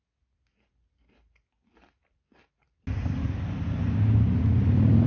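A few faint crunches of someone chewing a bitten cookie, then an abrupt cut about two and a half seconds in to loud, steady outdoor ambience with a deep rumble.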